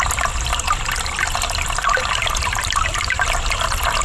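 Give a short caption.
Thin stream of water pouring steadily from a bamboo spout and splashing and trickling onto wet rocks and shallow water, with a low steady rumble underneath.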